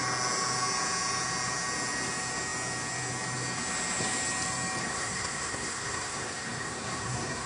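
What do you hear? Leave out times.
Hornby Class 08 diesel shunter model running on the layout, its sound decoder playing a steady low diesel engine hum through the model's small speaker, with a faint hiss over it.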